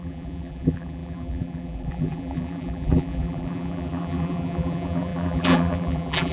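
Toyota 4Runner creeping up a rocky dirt trail, its engine running low and steady and growing slowly louder as it approaches, with faint knocks of tyres over rocks. A sharp knock about five and a half seconds in.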